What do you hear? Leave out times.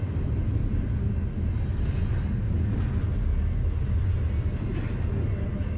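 Double-stack intermodal freight train rolling steadily past, its wheels rumbling and clacking over the rail joints.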